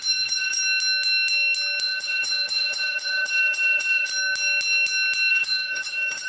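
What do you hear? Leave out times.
An 1800s "Fire Cry" spring-wound fire alarm bell ringing, its clapper striking the metal gong. It starts with separate strikes, breaks off briefly.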